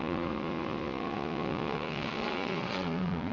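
A 1969 Chevrolet Camaro accelerating hard up the street and past, its engine note held high, dipping and climbing again about two seconds in, then falling away near the end.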